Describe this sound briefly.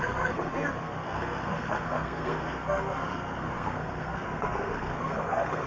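Outdoor racetrack background noise with faint distant voices.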